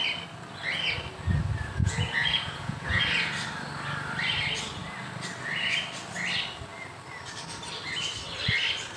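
Birds chirping, short high calls repeating about once or twice a second, with a brief low thump about one and a half seconds in.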